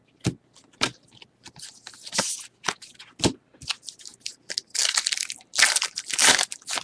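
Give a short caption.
Trading cards being handled, a series of short sharp clicks.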